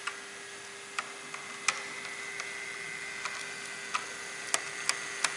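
Auscision HO-scale C-Class model diesel locomotive running along the layout track: a faint, thin motor whine that sets in about one and a half seconds in, with irregular sharp clicks as its wheels cross the rail joints.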